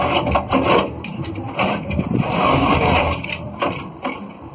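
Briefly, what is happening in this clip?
A shelf board scraping and rubbing against a galvanized steel frame as it is worked into place, in irregular strokes with occasional sharp knocks.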